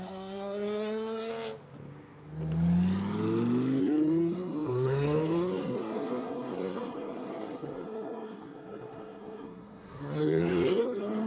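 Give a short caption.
Sports car engines accelerating hard, one car after another. Each run climbs in pitch through a gear, drops sharply at the upshift and climbs again.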